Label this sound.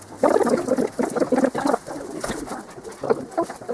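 bird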